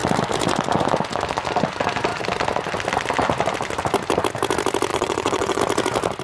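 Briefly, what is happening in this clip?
Several paintball markers firing fast strings of shots at once, a dense, unbroken run of sharp pops.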